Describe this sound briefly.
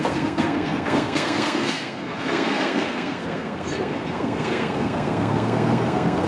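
A train running past on the rails with a steady rumble of wheels on track.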